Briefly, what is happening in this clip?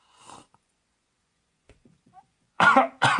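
A man drinking from a cup: faint breaths and small mouth clicks.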